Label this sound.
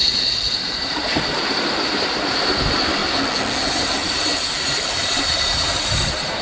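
fishing reel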